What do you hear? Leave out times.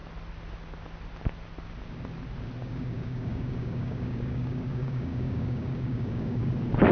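Old newsreel soundtrack.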